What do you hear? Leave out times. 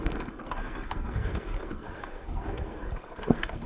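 Mountain bike descending a rough dirt trail: tyres running over dirt and rock, with frequent irregular knocks and rattles from the bike over the bumps and a low uneven rumble.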